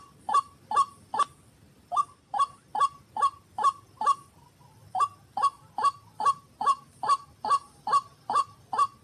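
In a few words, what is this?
waterhen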